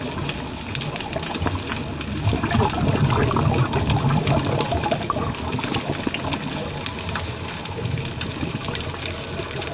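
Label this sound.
scuba bubbles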